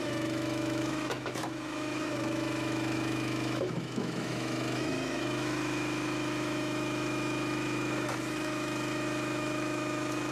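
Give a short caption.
Briggs & Stratton small gas engine on a hydraulic log splitter running steadily, with a few sharp cracks and knocks of firewood being split and handled.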